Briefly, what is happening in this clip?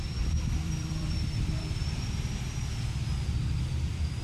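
A steady low rumble with a hum in it, like an engine running, under a thin high whine that wavers slowly up and down in pitch.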